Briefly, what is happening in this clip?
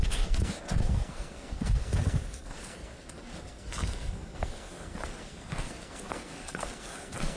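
Footsteps of a hiker walking on a dirt mountain trail littered with dry fallen leaves, at a steady walking pace.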